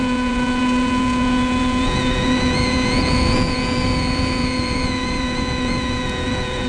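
EasyStar RC plane's brushless electric motor and propeller heard from the onboard camera. A high whine rises in pitch about three seconds in and then eases back, over a steady hum and rushing airstream noise.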